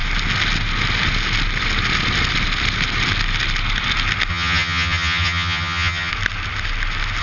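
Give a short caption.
Steady rush of wind and wet-tyre hiss from a camera mounted low by the wheel of a Škoda Octavia RS at track speed on wet tarmac, with the engine's low drone underneath.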